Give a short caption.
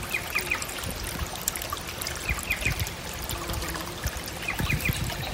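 Ducklings peeping faintly in short, high, repeated chirps over the soft trickle of a creek.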